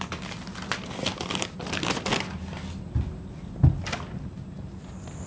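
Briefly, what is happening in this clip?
Paper bills being handled and pulled off a fridge door: papers rustling and crinkling in two bouts, with a soft thump in between.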